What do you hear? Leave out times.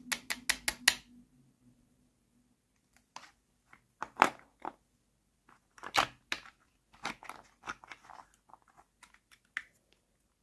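Hard plastic toy food pieces clicking and knocking as they are handled and set down on a plastic tray.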